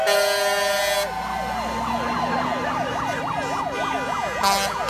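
A vehicle horn blasts for about a second, then a siren sweeps rapidly up and down, about two to three times a second, with another short horn blast near the end, over passing traffic.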